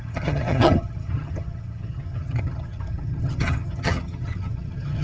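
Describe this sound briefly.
Off-road 4x4's engine running low and steady, with several sharp knocks and scrapes over it.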